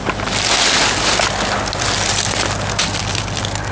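Footsteps and brushing through dry leaf litter and forest undergrowth: a burst of rustling about a second in, then a few scattered sharp clicks.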